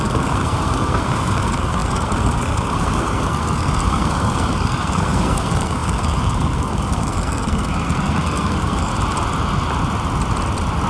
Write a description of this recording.
tent at the beach, fluttering strap, sound of the north sea, (Sony PCM D50, DPA4060)